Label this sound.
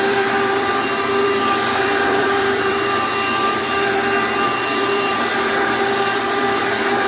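vacuum cleaner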